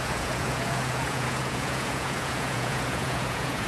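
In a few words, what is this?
fountain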